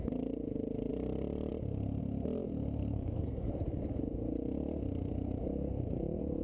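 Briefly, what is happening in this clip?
Dirt bike engine running close up, its pitch rising and falling as the throttle is opened and closed over a rough, rocky trail, with rattling and knocks from the bike.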